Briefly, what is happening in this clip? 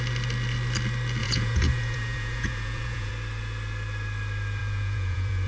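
Seagate Barracuda ES ST3250820NS 7200 rpm hard drive spinning with a steady hum and high whine, its heads seeking with irregular clicks.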